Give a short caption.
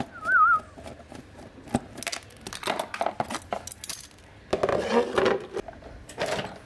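Hands handling the plastic parts and wiring of a disassembled table fan, giving a run of sharp clicks and knocks.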